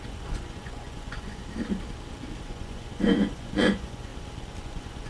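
A person breathing out twice through the nose, short and half-voiced, about half a second apart, over quiet room tone.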